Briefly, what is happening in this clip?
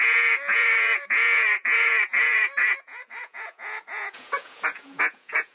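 Waterfowl calling.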